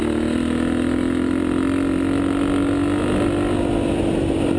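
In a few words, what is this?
dirt bike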